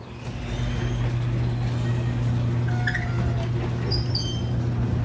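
Overhead sectional garage door rising on its electric opener: a steady motor hum that starts about half a second in, with a few short high chirps over it.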